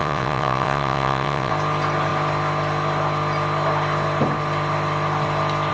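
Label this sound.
coffee machine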